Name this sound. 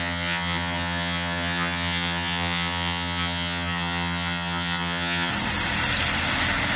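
truck engine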